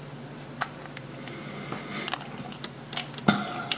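Small plastic toy figure being handled and snapped together on its base: a scatter of faint clicks and taps, the loudest about three and a half seconds in.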